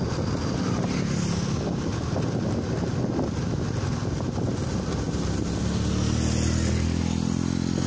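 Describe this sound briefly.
Motorcycle engine running while riding, with wind noise over the microphone.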